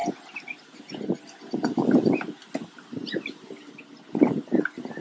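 Honeybees from an opened hive buzzing in short, irregular passes close to the microphone, coming and going every second or so.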